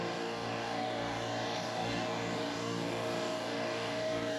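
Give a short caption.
Air compressor running steadily, feeding compressed air into an RV's fresh-water lines to blow the water out of them.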